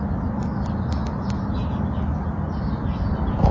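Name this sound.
crow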